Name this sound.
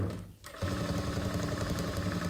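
sewing machine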